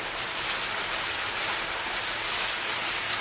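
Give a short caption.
Small fountain jets splashing steadily into a shallow pool.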